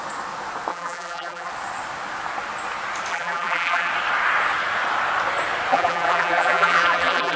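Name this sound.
road traffic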